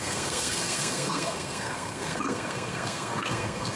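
Macaques giving three short calls about a second apart over a steady background hiss.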